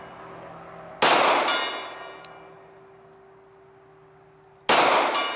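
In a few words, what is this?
steel gong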